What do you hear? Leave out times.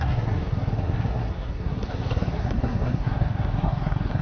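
Motorcycle engine running steadily under way.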